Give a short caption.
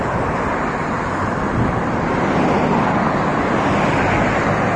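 Road traffic on a multi-lane street: a steady wash of car noise.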